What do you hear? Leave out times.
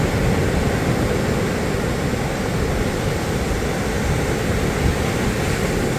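Ocean surf breaking and washing onto a sandy beach in a steady rumble, with wind rumbling on the microphone.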